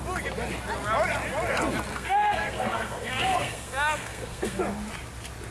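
Shouts and calls from people on a rugby field, scattered and indistinct, carried across open ground over a low steady hum.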